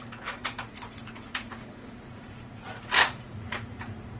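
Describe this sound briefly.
Small metal clicks and taps as bolts are handled and turned by hand in a motorcycle's handlebar clamp.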